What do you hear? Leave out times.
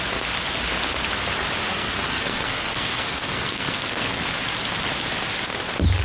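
Heavy rain falling steadily in a downpour.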